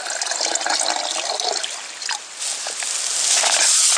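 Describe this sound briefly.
Water poured from a small metal pot into a plastic bag, trickling and splashing softly.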